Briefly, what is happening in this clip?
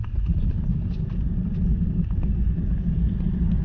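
Road and wind noise from a moving bicycle: a steady low rumble of tyres on asphalt and air over the microphone, with frequent light clicks and rattles scattered through it.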